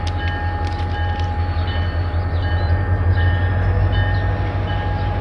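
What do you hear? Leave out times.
Diesel locomotive engine running steadily with a low drone, heard close from atop its hood, with a few light clicks.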